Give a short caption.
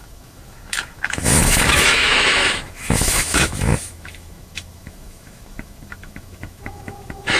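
Handling noise around a handheld TV remote.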